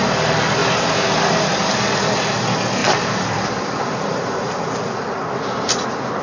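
Clear plastic album sleeves crackling as a banknote album page is turned, with one sharp crackle about three seconds in and a lighter click near the end, over steady background noise.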